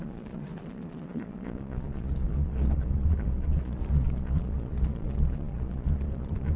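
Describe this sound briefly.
Wind buffeting the camera microphone over water lapping and pattering against the boat, with many scattered light crackles.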